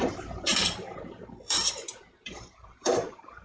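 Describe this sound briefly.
Metal kitchenware clinking and knocking.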